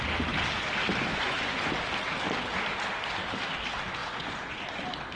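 Audience applauding: a dense patter of many hands clapping that slowly fades away.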